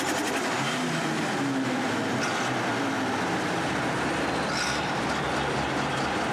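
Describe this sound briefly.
A super stock pulling tractor's engine runs at full power through a pull.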